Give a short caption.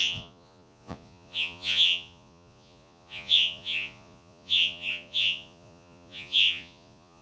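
Caged budgerigar chirping.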